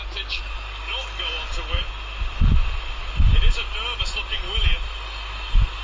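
A faint voice in the background with a steady low hum, and three short low thumps, the loudest about two and a half seconds in.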